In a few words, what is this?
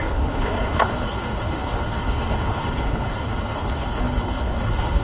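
ambient noise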